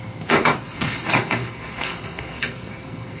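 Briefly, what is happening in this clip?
Handling noises: a few short knocks and rustles as a plastic wall charger and a tablet are picked up from a cardboard box on a table.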